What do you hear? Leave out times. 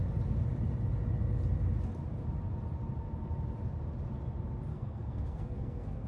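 Interior noise of an Alexander ALX400 double-decker bus on the move: the diesel engine's heavy low drone is loud.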